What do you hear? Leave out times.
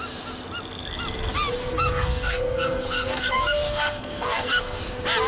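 White-winged choughs and their nestlings calling at the nest.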